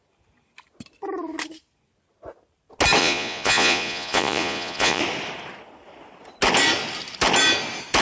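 Handgun shots fired at steel targets: after a pause of about three and a half seconds, about eight shots, four evenly spaced and then, after a short pause, four more in quicker succession, each trailing off in a long ringing echo.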